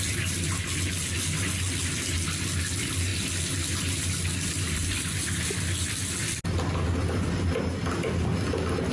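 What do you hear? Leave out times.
Tap water gushing steadily from a bath filler spout into a filling bathtub.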